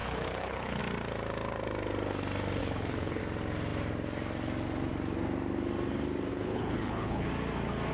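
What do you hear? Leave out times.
Off-road 4x4 engine running, its pitch rising and falling as the revs change.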